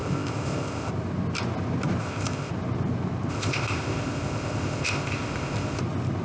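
Plastic Lego bricks clicking as they are handled and pressed onto a model: a scatter of sharp clicks, the loudest about two seconds in, a quick run of three or four just before four seconds, and a few more around five to six seconds.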